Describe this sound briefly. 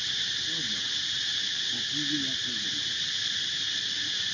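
Steady high-pitched drone of an insect chorus, unchanging in pitch.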